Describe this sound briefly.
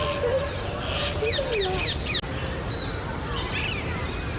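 Wild birds calling and chirping: many short chirps and quick whistled notes from several birds, over a low background rumble.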